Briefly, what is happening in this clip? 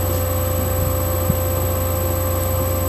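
Steady low electrical hum with a few faint steady whine tones above it, the background noise of the recording.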